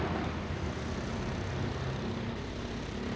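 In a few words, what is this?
car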